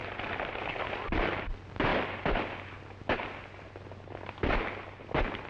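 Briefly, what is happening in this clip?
Gunshots in a western-film holdup, about eleven sharp shots fired at irregular intervals, over the continuous clatter of galloping horses.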